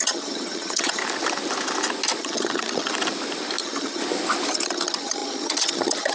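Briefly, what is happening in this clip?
Hand tools working at the brake line nuts on a BMW ABS/DSC unit.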